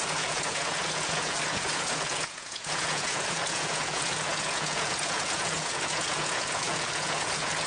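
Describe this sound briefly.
Steady rain falling, with rainwater running and dripping down a metal rain chain.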